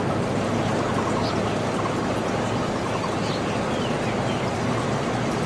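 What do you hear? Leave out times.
Water pouring steadily from a wooden spout into a tiled outdoor hot tub, with a few faint, short bird chirps above it.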